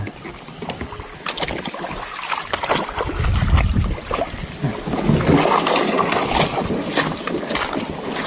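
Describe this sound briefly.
Kayak on moving river water: water splashing and sloshing against the hull, with scattered knocks from the paddle and hull.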